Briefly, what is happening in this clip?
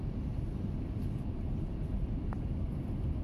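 Steady cabin noise of an Airbus A350-900 in descent, heard from a window seat: a low rumble of airflow and its Rolls-Royce Trent XWB engines.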